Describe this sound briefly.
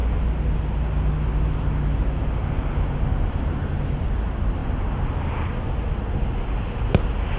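A golf club striking a ball off a hitting mat.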